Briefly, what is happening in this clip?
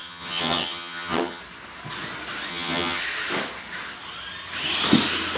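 Radio-controlled monster trucks driving on a concrete floor: their electric motors and gears whine in surges as they accelerate, with sudden knocks as they hit ramps and land.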